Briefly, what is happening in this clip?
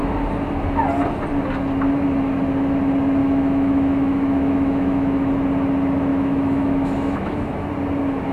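Caterpillar hydraulic excavator's diesel engine and hydraulics running under load, heard from inside the cab as the machine swings and digs. A steady whine holds throughout over the engine hum.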